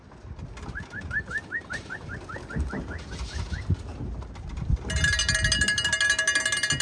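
Pigeons at the loft, with a small bird chirping a quick run of rising notes. About four and a half seconds in, a loud metallic rattle with ringing tones starts, like a feed can being shaken to call the pigeons in.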